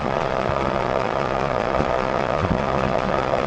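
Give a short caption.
Mobile crane's engine running steadily at a constant speed, with a couple of brief clicks.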